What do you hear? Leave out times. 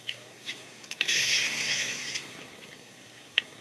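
Yarn being pulled through a punched hole in a cardboard book cover.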